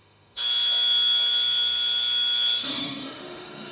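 A loud, steady electric buzz that starts suddenly about half a second in, holds for about two seconds, then stops and dies away in the hall.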